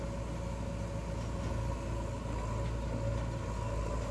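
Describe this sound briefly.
Diesel engines of a backhoe loader and tractors running steadily under work.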